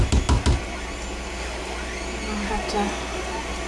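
A spatula knocked rapidly against the edge of a soap mold, about six taps a second, shaking off thick soap batter; the tapping stops under a second in, leaving a low steady hum.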